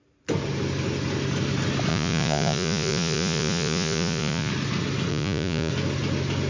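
Biro AFMG-24 mixer-grinder switched on: its electric drive starts abruptly about half a second in and runs with a loud, steady hum and hiss, then dies away near the end.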